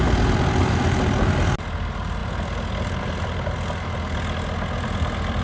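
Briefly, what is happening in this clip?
Caterpillar D3K2 crawler bulldozer's diesel engine running steadily while pushing dirt.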